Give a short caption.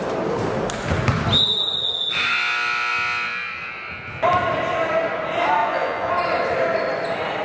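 Basketball game in a gym: a ball dribbling on the hardwood floor and players' and spectators' voices, echoing in the large hall.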